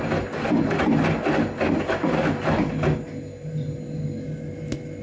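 Front-loading washing machine drum tumbling a load of wet towels, with irregular swishing and soft thuds of the wet laundry. The tumbling stops about three seconds in as the drum comes to rest, leaving a low steady machine hum.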